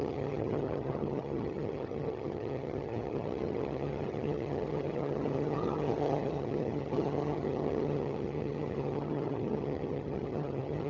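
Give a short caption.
Passenger express train coaches running steadily at speed, with a continuous rumble and rush of wheels on the rails heard from an open coach doorway.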